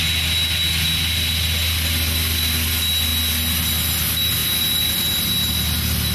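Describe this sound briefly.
Steady low mechanical drone under a loud, even hiss, with a thin high whine held throughout; no breaks or changes.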